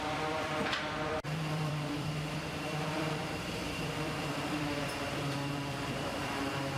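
Machinery of a fish-processing conveyor line giving a steady mechanical hum with a low drone. The sound cuts out for an instant about a second in.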